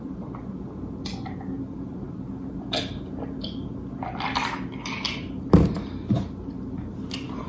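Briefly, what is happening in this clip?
Close-miked eating sounds: wet chewing and lip smacking.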